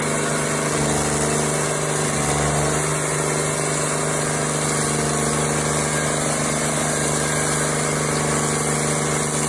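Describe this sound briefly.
Intimidator stump grinder's engine running steadily.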